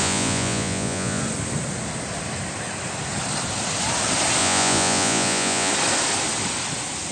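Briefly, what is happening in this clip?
Ocean surf breaking and washing up a sandy beach: a steady rushing that swells and eases several times as successive waves come in.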